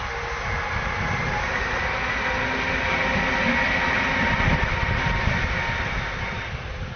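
Siemens ES64F4 electric locomotive of Locon hauling a freight train past at close range: a deep rolling rumble with a steady high whine on top, starting to die away near the end as it moves off.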